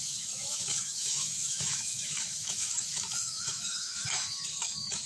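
Wire whisk beating eggs and sugar in a ceramic bowl: a fast, steady ticking and scraping of the wires against the bowl, with a single louder clink near the end.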